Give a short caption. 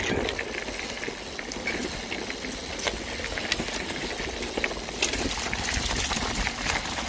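Mountain bike rolling over a trail, picked up by a phone in a handlebar mount: a steady rolling noise and low rumble, with frequent clicks and rattles from the bike.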